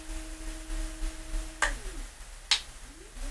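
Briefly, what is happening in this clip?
Zeapon Micro 2 motorized slider's motor running at its third speed setting, giving a faint steady hum.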